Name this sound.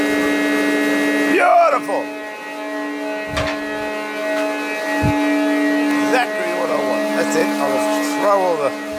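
thickness planer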